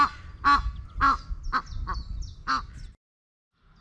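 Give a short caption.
Geese honking.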